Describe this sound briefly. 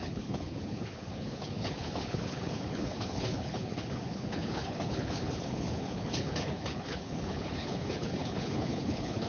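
Steam-hauled passenger train running, its carriages rolling along the track with a steady rumble and wind rush, heard from an open carriage window.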